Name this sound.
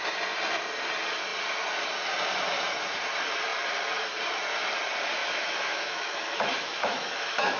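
hammer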